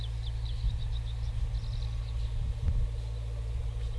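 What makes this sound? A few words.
wind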